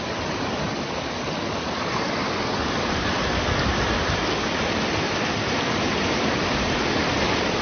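Whitewater river rapids rushing steadily over and between large boulders.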